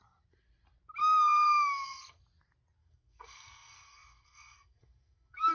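Toy flute blown by a toddler: one loud steady note about a second long, dropping slightly in pitch as his breath gives out, then a weaker, breathier note a couple of seconds later.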